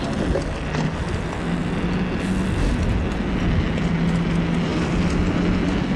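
Mountain bike rolling over paving stones: steady tyre noise with a low hum and a few light clicks and rattles from the bike.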